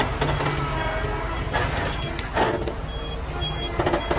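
Concrete mixer truck's diesel engine running as the truck reverses slowly, its tyres crunching over loose gravel.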